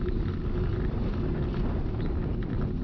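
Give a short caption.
Steady rolling and wind noise of a bicycle ride on city streets, with a constant hum and small rattles and clicks from road bumps.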